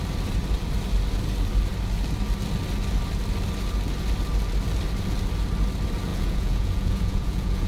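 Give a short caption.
Steady cabin noise of a car driving on a wet highway in heavy rain: low road and tyre rumble, with rain hiss on the car body and windscreen.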